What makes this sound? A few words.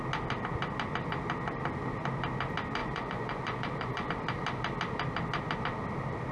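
tapping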